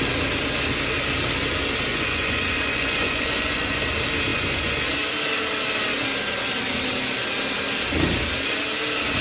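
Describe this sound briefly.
Parkside portable metal band saw running steadily as its blade cuts through a rusty steel beam, with two brief knocks along the way.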